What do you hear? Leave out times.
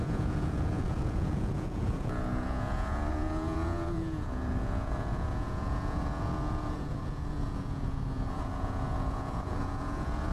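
Yamaha R15 V3's 155 cc single-cylinder four-stroke engine under way at speed.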